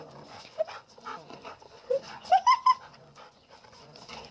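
A dog panting as it plays, with a quick run of short, rising whines about two seconds in.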